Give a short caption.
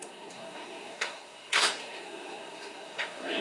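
Plastic retaining clips of an Asus Eee PC netbook keyboard snapping loose as the keyboard is pried up with a thin tool.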